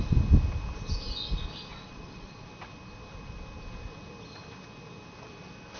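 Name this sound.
bird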